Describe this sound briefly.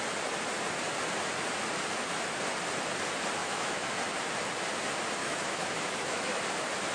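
Large waterfall: heavy water pouring over rock ledges and churning at the base, a steady, even rush of noise with no breaks.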